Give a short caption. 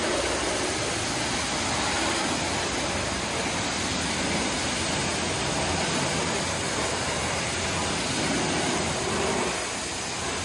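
Self-service car wash pressure-washer lance spraying water onto a car's alloy wheel and wet floor.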